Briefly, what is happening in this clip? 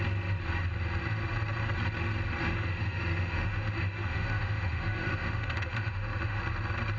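BMW GS motorcycle engine running steadily under throttle as the bike rides a dirt track, heard close up from on the bike as a strong low drone.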